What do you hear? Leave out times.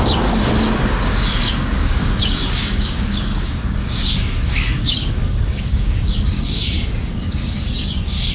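Young European starlings calling with many short chirps in quick succession.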